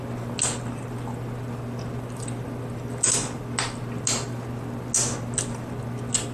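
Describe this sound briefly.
Close-miked eating of sauce-covered baby back ribs: wet smacking and sucking clicks from the mouth and fingers as meat is bitten and pulled off the bone, about a dozen, irregular.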